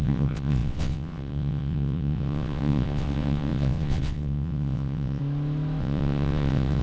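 Tuned VW Bora 1.9 TDI diesel engine (raised from 110 to about 215 hp) pulling hard in a standing-start launch, heard from inside the cabin. The engine note climbs to about 5000 rpm, drops sharply at a gear change about four seconds in and again just after seven seconds, then climbs again each time.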